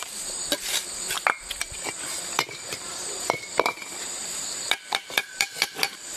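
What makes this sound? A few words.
tool tapping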